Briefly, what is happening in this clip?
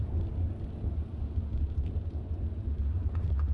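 Steady low wind rumble on an action camera's microphone while cycling.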